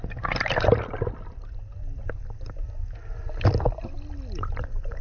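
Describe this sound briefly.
Water sloshing and gurgling around an underwater camera held just below the sea surface, irregular splashes and bubbles over a constant low rumble.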